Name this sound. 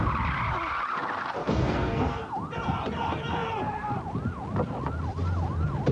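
police siren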